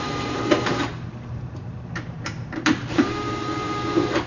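DeWalt Gyro cordless screwdriver running twice, backing out the enclosure cover's screws: a steady motor whine for about a second each time, ending about a second in and again from about three seconds in. A few sharp clicks fall between the two runs.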